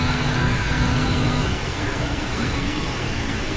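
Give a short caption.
Ender 2 3D printer's Y-axis stepper motor whining through a series of short jog moves, each whine rising in pitch and falling back as the bed speeds up and slows down, over a steady low hum.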